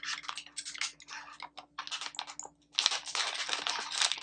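Sealed plastic blind bag crinkling as it is handled and slit open with a utility knife: irregular crackles and small clicks, growing denser from about three seconds in as the blade cuts through the bag.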